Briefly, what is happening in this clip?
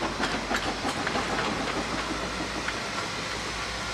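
O scale model trains running on the layout.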